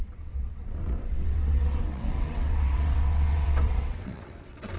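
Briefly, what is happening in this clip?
Small kei-truck engine idling steadily, heard from inside the cab.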